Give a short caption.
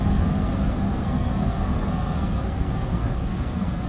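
Steady low rumble of street traffic and a heavy vehicle's engine.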